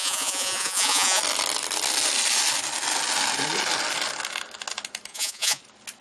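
Brown tape being peeled off a painted canvas: a long tearing rasp, loudest in the first half, then a run of scattered crackles near the end.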